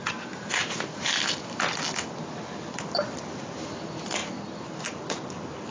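Handling noise: a dozen or so irregular sharp clicks and crackles from hands working the small drive motor and its wiring at the base of the gyro rig.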